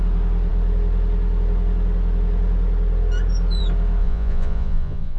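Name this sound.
engine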